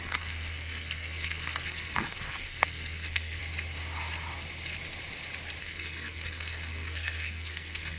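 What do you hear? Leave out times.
Churning wake water rushing and splashing around a surfski's hull as it rides a dredge's wake, over a steady low drone.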